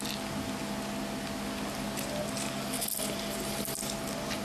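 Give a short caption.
Lemon half squeezed by hand over chopped herbs: faint squishing of the fruit with a few scattered small ticks and drips of juice, over a faint steady hum.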